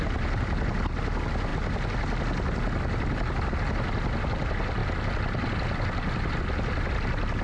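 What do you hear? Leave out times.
Steady rush of wind and rotor noise on a NANO gyrocopter during an engine-off emergency descent in autorotation, heard from a camera mounted on the airframe.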